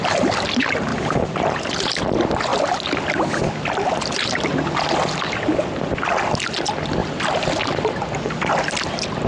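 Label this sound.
kayak paddle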